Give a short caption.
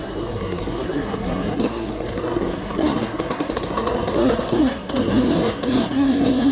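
Dirt bike engine under way on a rough trail, the revs rising and falling with constant throttle changes.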